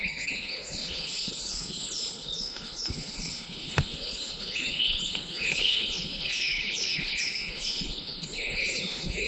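Woodland songbirds singing in the morning chorus. One bird repeats short high notes that fall in pitch, about three a second, over other birds warbling. A single sharp click comes about four seconds in.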